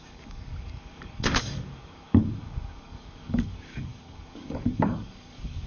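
Pneumatic nail gun driving nails through wooden cross braces into floor joists: about four sharp shots a second or so apart, the loudest just under one and a half seconds in.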